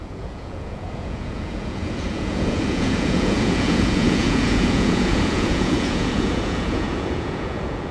berlin wall of sound - tramfabrik near nordgraben. submitted by j.dickens & f.bogdanowitz 310809